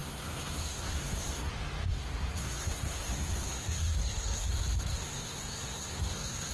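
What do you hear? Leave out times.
Garden sprinkler spraying water over grass and plants: a steady hiss of spray.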